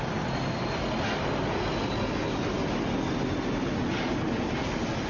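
Trucks driving past on a road, among them a container semi-trailer: a steady rush of engine and tyre noise.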